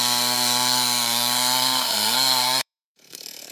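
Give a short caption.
Two-stroke chainsaw ripping a felled coconut-palm trunk lengthwise into planks. The engine's pitch dips and recovers over and over as the chain bogs under load in the cut.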